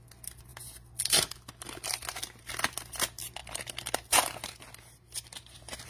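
The foil wrapper of a football trading-card pack being torn open by hand: irregular crinkling and tearing, with sharp crackles about a second in and again about four seconds in.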